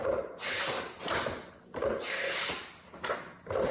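Paper rustling as notes are handled and leafed through: several soft swishes in a row with short gaps between them.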